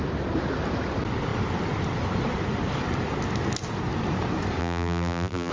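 Steady rushing of a stream, with a short click about four seconds in.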